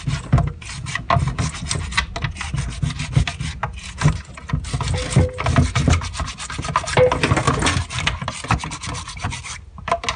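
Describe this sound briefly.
Small bottle brush scrubbing round and round inside the plastic ports of a Dyson DC41 cyclone assembly: a quick, irregular scratchy rubbing with small knocks of the brush against the plastic.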